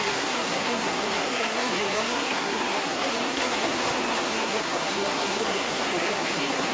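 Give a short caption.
Mine train running on rails through a rock tunnel, a steady rumble and rattle of wheels and cars that does not let up.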